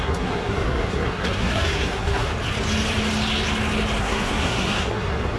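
Engine machinery running steadily, a dense noise with a faint held hum under it.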